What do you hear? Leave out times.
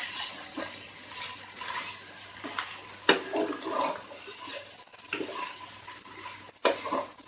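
Wooden spatula stirring penne pasta and chicken in a thick sauce in a large nonstick pot: wet, sloshing stirring with scattered knocks of the spatula against the pot.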